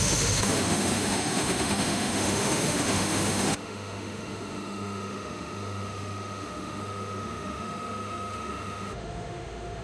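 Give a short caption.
Helicopter turbine engines and rotors running.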